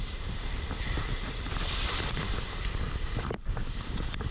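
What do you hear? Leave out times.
Wind buffeting the microphone over water sloshing around a stand-up paddleboard at sea.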